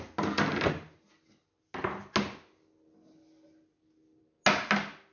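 Oak boards being handled and set down on a workbench: a series of irregular wooden knocks and clatters, about six in all, with a short rough scrape near the start.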